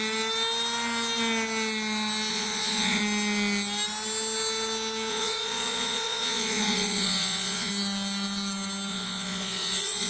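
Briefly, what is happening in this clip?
HILDA electric rotary tool with a thin cut-off disc cutting through the metal case of a silver oxide button cell: a steady motor whine whose pitch sags and wavers as the disc bites.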